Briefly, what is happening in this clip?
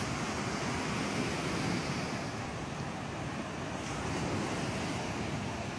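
Pacific Ocean surf breaking and washing up the shore, a steady rush that swells and eases a couple of times.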